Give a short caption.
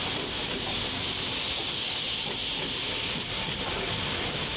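Fukuoka City Subway 2000 series six-car electric train running slowly past under a speed restriction, its wheels knocking over the rail joints many times over a steady hiss.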